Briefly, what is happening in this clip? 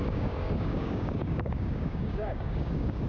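Wind rushing over the helmet-mounted microphone while riding, with the Revolt Volta RS7 scooter's 125cc GY6-type fuel-injected single-cylinder engine running steadily underneath at about 35–40 km/h.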